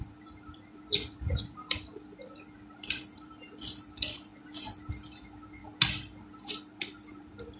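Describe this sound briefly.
Wet squishes and sharp little clicks of fingers mixing rice with potato bhaji and curry on a plate, in irregular short bursts, the sounds of eating rice by hand.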